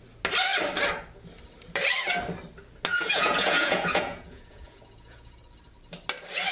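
Hand file rasping across a high-carbon steel railroad spring clip held in a vise, in five separate strokes with a longer pause before the last one. These are test strokes, showing how easily the file cuts the clip.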